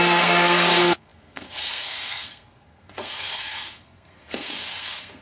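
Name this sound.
orbital sander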